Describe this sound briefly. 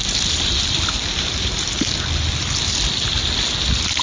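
Garden hose spraying a steady stream of water onto grass, a continuous hiss and patter.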